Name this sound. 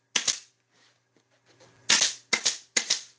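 staple gun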